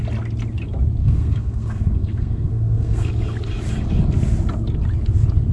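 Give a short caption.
A small boat out on choppy water: water lapping at the hull and wind on the microphone as an uneven low rumble, over a steady low hum.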